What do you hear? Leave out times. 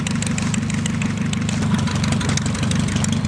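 Pietenpol Air Camper's freshly rebuilt engine and propeller running on the ground as the plane taxis.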